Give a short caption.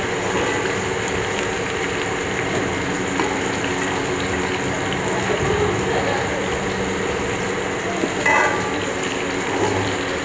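Sliced okra frying in oil in a metal pot: a steady sizzle with an occasional clink of the ladle stirring. After a short break in the sound, chopped onions sizzle louder in the oil, with more frequent ladle clinks and scrapes against the pot.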